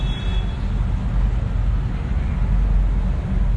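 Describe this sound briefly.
Steady low rumble and hiss of background noise picked up by a phone microphone.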